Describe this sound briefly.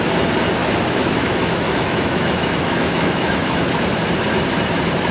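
Class 50 diesel locomotive's English Electric 16-cylinder engine idling while the train stands, a steady, even rumble.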